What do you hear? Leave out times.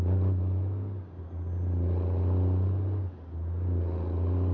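Western Star truck's diesel engine heard at its vertical exhaust stack while the truck pulls away.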